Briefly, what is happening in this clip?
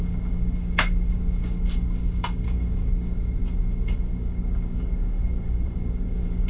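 A loudspeaker driven by a home-built OCL 150-watt power amplifier gives out a steady low-pitched drone over a deep rumble while the amp is tested, with a few faint clicks.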